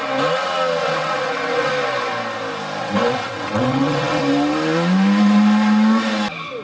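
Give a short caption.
Trabant 601 rally cars' two-stroke twin-cylinder engines revving hard as the cars pass one after another. The pitch climbs through each gear and drops back at the shifts, and the sound changes abruptly from car to car several times.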